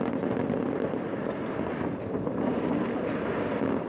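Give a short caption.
Fireworks display: aerial shells and firecrackers going off in a dense, unbroken run of bangs and crackles.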